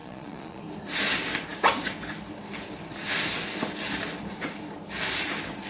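Soap-soaked sponge squeezed and kneaded by hand in dish-soap foam: wet squelching of suds in three swells, with a sharp click about one and a half seconds in.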